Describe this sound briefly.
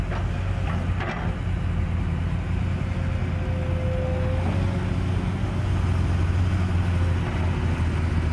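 Heavy diesel engines of a dump truck and a Komatsu PC210 excavator running steadily while the truck's bed tips up to unload its load, a deep even drone with no breaks.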